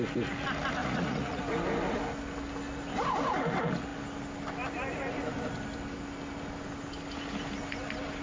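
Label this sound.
voices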